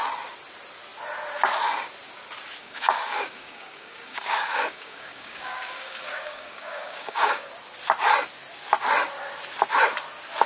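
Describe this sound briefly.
Kitchen knife chopping green chillies and tomatoes on a wooden cutting board.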